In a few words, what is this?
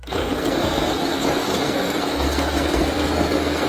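coffee grinder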